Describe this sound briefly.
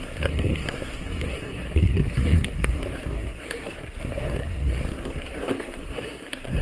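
Mountain bike ridden along a dirt trail: an uneven rumble of knobby tyres on dirt and the bike rattling over the ground, mixed with wind on the microphone.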